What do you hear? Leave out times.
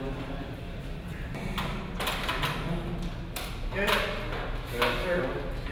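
A work crew's voices in a large, echoing hall while cast dinosaur skulls are handled onto a metal mounting rig.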